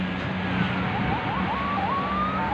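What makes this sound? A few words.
road traffic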